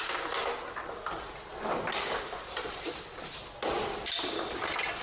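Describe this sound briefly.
A line-array speaker cabinet being lifted and set down onto a steel transport dolly: a series of clunks and knocks with scraping in between.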